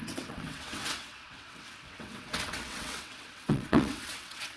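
Hands handling a cardboard trading-card box: rustling and scraping, then two sharp knocks a little before four seconds in as the box is set down on the table.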